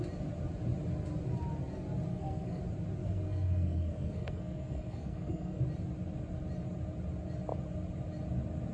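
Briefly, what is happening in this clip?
Inside a moving city bus: the steady low rumble of the engine and road noise.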